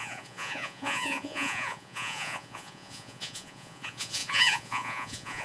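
French bulldog puppy whining in a string of high, wavering whimpers, with the loudest one near the end: a puppy crying for attention.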